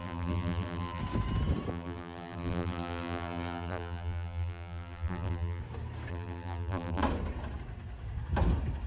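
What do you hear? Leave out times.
Natural-gas McNeilus front-loader garbage truck working at the curb.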